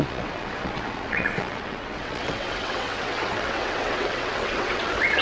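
Steady rushing outdoor noise with two brief high bird chirps, one about one and a half seconds in and one near the end.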